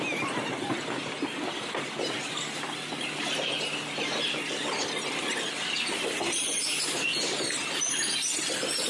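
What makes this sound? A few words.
shoe squeak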